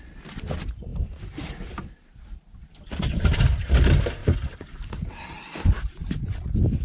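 Water splashing and knocking as a hooked bass is landed over the side of a bass boat. The splashing is loudest about two and a half to three and a half seconds in.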